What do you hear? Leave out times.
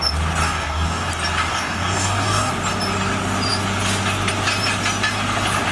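Heavy diesel earthmoving machinery, a bulldozer or rock dump truck, working under load.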